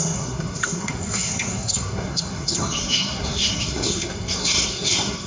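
A flurry of short, high-pitched animal chirps and squeaks, many quick rising and falling calls, busiest in the second half.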